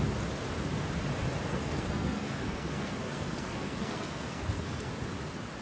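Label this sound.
thunderstorm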